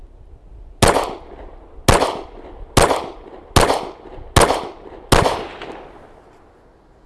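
Glock 36 subcompact .45 ACP pistol fired six times, each report trailing off in a short echo; the shots come about a second apart and get a little quicker toward the end.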